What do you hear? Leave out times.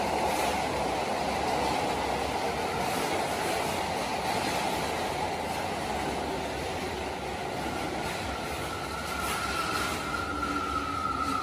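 Electric commuter trains in an underground station.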